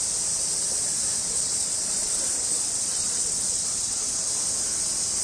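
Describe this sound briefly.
Summer cicada chorus: a steady, high-pitched hissing drone.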